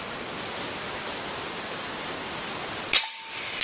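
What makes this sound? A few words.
air rifle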